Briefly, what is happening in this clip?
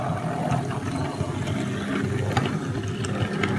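OO gauge model train running on the layout.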